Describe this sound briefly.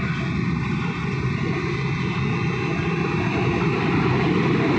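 Walk-in freezer condensing unit running just after start-up.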